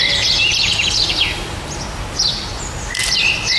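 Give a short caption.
Several songbirds singing at once: a dense chorus of short, high chirps and trills.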